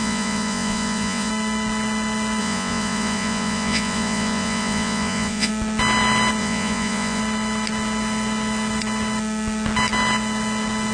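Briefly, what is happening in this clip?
Steady electrical hum.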